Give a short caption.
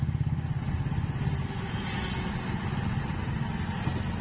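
Auto-rickshaw engine running steadily, heard from inside the open cab, with road and traffic noise from motorcycles and scooters alongside.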